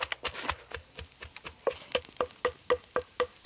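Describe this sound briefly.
Wooden pestle pounding red chili peppers in a wooden mortar.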